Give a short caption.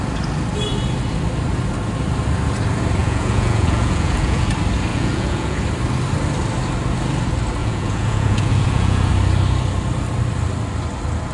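Low rumble of road traffic that swells and fades, over a faint sizzle of dough frying in a wok of hot oil, with a few light clicks of metal tongs.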